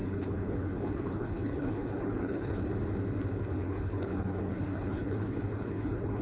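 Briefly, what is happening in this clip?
Steady drone of the Diamond DA42's twin Austro AE300 turbo-diesel engines and propellers, heard inside the cockpit in flight.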